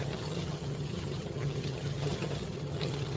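Strong wind buffeting the microphone, a steady low rumble that dips briefly near the end.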